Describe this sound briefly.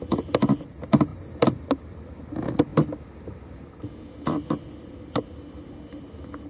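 Insects buzzing in a high, steady hiss that swells and fades, with many scattered sharp clicks and rustles close to the microphone. The approaching train is not yet heard.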